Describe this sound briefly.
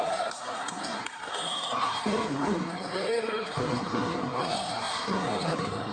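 Live basketball game in a large hall: players' short shouts and calls ring out with echo over sharp thuds of the ball bouncing on the wooden court.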